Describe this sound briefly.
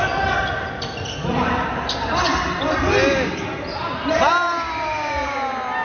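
Basketball being dribbled on a hardwood gym floor during a game.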